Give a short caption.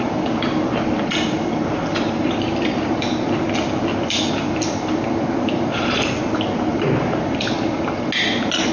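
A spoon scraping and knocking on a soup bowl, with soft sips of tom yum soup taken from the spoon, in short scattered strokes.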